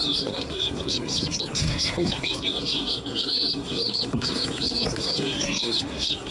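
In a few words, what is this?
chicks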